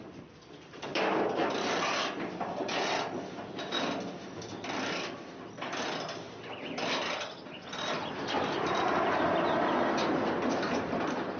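Ratcheting, clanking lifting gear worked in repeated strokes about once a second, then a longer run of steady clatter near the end, as a car body is raised off its frame.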